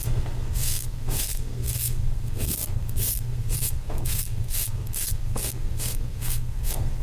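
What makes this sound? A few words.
safety razor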